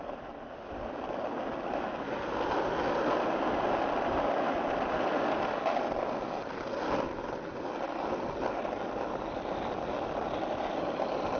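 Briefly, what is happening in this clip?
Skateboard wheels rolling over rough asphalt: a continuous gritty rolling noise that shifts abruptly a few times.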